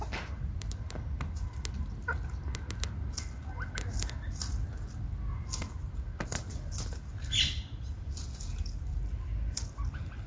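Bantam hens foraging in a flower bed, heard faintly: scattered clicks and rustles of pecking and scratching in soil and dry leaves, with a few soft clucks. A louder rustle comes about seven and a half seconds in.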